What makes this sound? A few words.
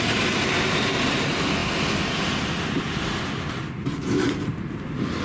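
RC car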